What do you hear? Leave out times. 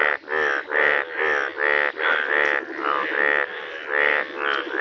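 Breeding chorus of male Indian bullfrogs, several calling at once with their vocal sacs inflated: overlapping runs of rapidly repeated croaks.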